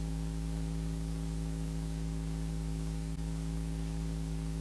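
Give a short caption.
Steady electrical mains hum from the sound system, a stack of several unchanging tones with the lowest ones strongest.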